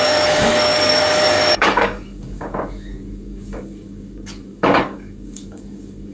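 A canister vacuum cleaner running steadily with a constant whine, cutting off abruptly about one and a half seconds in. After that, quiet handling sounds of items on a wooden coffee table as it is wiped with a cloth: scattered light knocks and one louder thump about halfway through.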